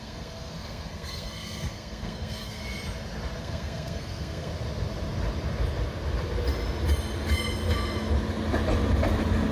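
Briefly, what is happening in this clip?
JR Freight HD300 hybrid shunting locomotive passing.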